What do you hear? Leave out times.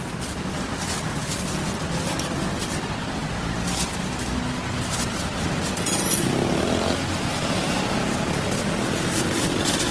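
Steady low rumble of street background noise, with scattered light clicks and clatter.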